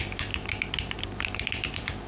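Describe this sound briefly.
Typing on a Dots87 mechanical keyboard with Clould switches, a polycarbonate plate, case foam and GMK Oblivion keycaps: rapid, continuous keystrokes.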